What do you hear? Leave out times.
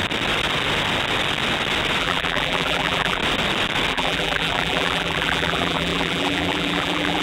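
A Ducati 888's V-twin racing engine at speed, heard from an onboard camera as a dense roar of engine and wind rushing over the microphone, near full level and distorted. The engine's pitch faintly rises and falls under the roar.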